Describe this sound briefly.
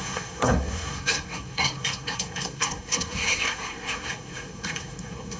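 Scattered metallic clicks and knocks as a bowl gouge is handled and set into a Tormek sharpening jig.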